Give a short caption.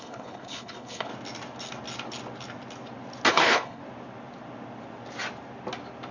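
Hand wrench turning a bolt on a Briggs & Stratton engine's gas tank bracket: a run of light metal clicks and taps.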